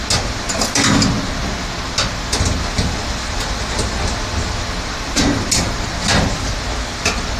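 Irregular metal clicks and clunks of tools and hands working on garage door hardware (track, bracket and fittings), with a cluster of knocks a little over half a second in and two sharp knocks near the end.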